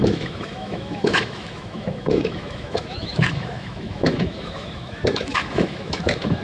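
Oars of a rowing boat knocking in their rowlocks with each stroke, about once a second, as the boat is rowed along.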